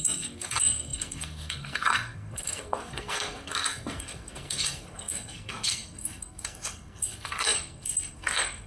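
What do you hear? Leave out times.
Loose steel crankcase bolts clinking against each other as they are pulled out of the lower crankcase of a Kawasaki GPZ700R engine and gathered in a gloved hand.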